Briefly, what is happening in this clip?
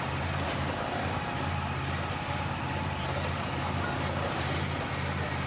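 Fire engine's diesel engine running steadily to drive its pump, drawing floodwater through the hoses: a constant low drone with no change in revs.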